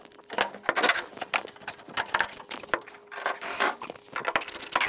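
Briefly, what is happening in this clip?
Cordless DeWalt drill-driver running in repeated short bursts, backing out small trim-head screws that hold old wooden baseboard to steel studs.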